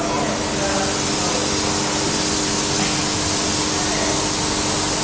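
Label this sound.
hiss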